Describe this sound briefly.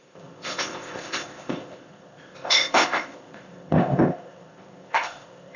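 Kitchen handling sounds: dishes and utensils clinking and knocking several times.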